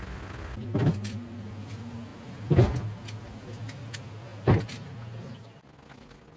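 Three dull thumps about two seconds apart over a low steady hum.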